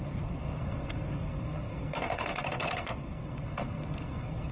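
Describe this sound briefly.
Bacon frying in grease in a nonstick skillet, with a spatula clicking and knocking against the pan now and then.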